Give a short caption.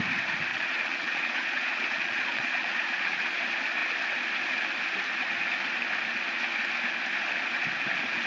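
Water from a small backyard rock waterfall, spilling over stacked stones and splashing into the pool below in a steady rush.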